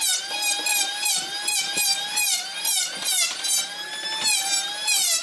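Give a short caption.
Electric hand planer shaving the face of a wooden tabletop, its motor whine dipping in pitch and recovering again and again as the blades bite, with a rasp of cutting on each stroke.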